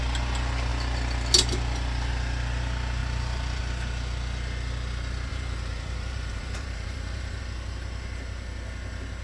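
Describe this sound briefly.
Small metal lathe running steadily at low speed while a hand tap is fed into a brass part to cut an internal thread.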